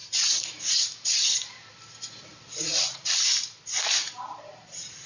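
Brush strokes applying red paint to the base of a wall: a series of short scratchy swishes, pausing about two seconds in, then resuming.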